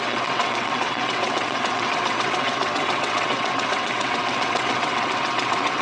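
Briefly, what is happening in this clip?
Metal lathe running steadily at speed while a tool bit takes a cut on a pulley blank, a constant mechanical whir with a few faint steady tones.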